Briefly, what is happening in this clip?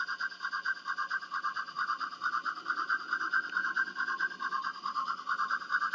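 Bachmann 4-6-0 model steam locomotive's SoundTraxx DCC sound decoder playing rapid, even steam chuffing through the model's small onboard speaker as it runs along the track.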